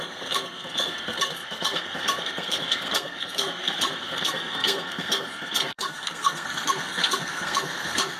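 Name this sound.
diesel engine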